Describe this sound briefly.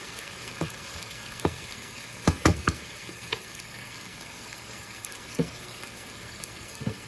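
Shrimp sizzling steadily as they brown in garlic butter in a frying pan, stirred with a wooden spatula. Short knocks of the spatula against the pan come now and then.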